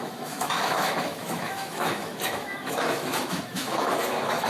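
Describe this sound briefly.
Wooden toy train made of walnut and maple, dragged on a string across a ceramic tile floor, its wooden wheels and body clattering and scraping unevenly.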